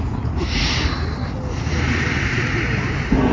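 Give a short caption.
A motor running steadily at low speed.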